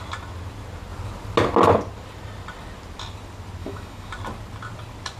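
Pliers working the spring clamps on the throttle body's coolant hoses: scattered light metallic clicks and ticks, with one louder, brief noise just under two seconds in, over a steady low hum.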